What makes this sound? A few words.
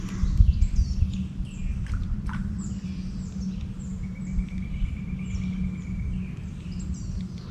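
water splashing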